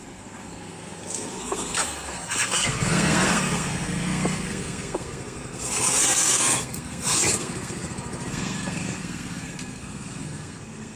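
A motor vehicle's engine running close by, swelling louder and fading twice. Over it come a few sharp clicks and scrapes of a long steel screwdriver working at the screws behind a washing machine's plastic drive pulley.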